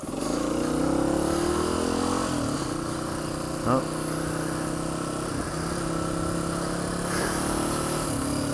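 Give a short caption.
Suzuki DR350 trail bike's single-cylinder four-stroke engine running under way.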